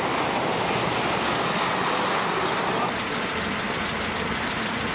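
Army truck's engine running as it drives past on a wet road, then, after about three seconds, the engines of a column of tracked armoured vehicles idling.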